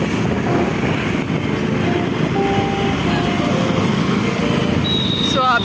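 Wind noise on the microphone and street traffic heard from a moving scooter, a dense steady hiss that cuts in just after the start, with a voice beginning near the end.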